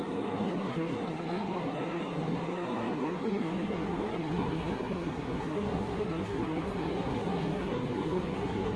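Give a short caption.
Several motorcycles running hard inside a steel-mesh globe of death, their engines blending into one loud, steady drone.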